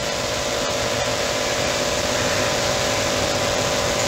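Steady low hiss with a faint hum, the background noise of a desk microphone's recording, with a few faint clicks in the first second or so.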